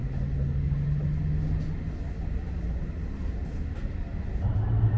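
Shinkansen bullet train pulling out of a station, heard from inside the car: a steady low hum and rumble of the train running, getting a little louder near the end as it gathers speed.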